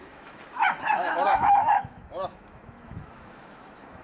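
A small dog vocalising: a loud, high, wavering whine lasting about a second, then a short yelp a moment later.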